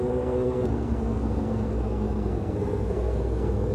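Superbike engine running under way at road speed. Its note drops about a second in, then climbs again near the end as the throttle is opened, over wind rush on a camera mounted on the bike.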